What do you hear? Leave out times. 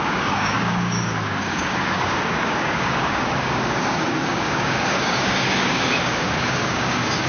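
Busy highway traffic: a steady stream of motor scooters and cars passing at speed.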